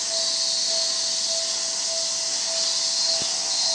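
Japanese railway level-crossing warning bell ringing in an even repeated ding, a little under two strikes a second, over a steady high hiss.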